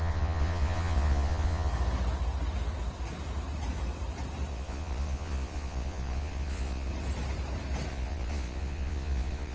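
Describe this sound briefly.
CN freight train rolling past, led by a GE ET44AC diesel-electric locomotive.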